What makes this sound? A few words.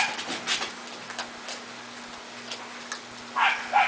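puppy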